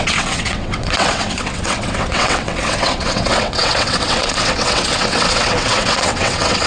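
Crinkling of a small clear plastic bag being handled and worked open, with one sharp click a little over half a second in.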